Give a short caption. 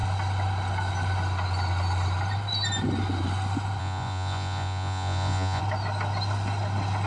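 Diesel engine of a heavy earthmoving machine running steadily with a low drone.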